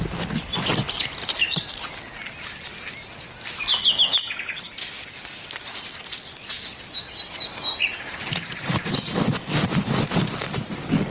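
Gloved hands scraping and scooping loose, dry soil out of a hole, with many small crackles and clicks of dirt and grit. Songbirds sing in the background, with short whistled notes and a fast trill about halfway through.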